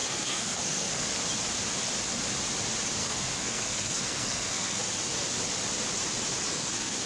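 Hailstorm: hail and rain pelting down in a steady, dense hiss, with a couple of sharper ticks standing out.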